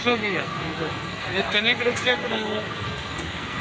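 Men's voices talking briefly over a steady background of street traffic noise.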